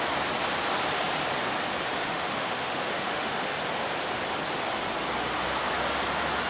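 Steady city street noise of traffic at night on a tram route, with a low rumble coming in for a moment about five seconds in.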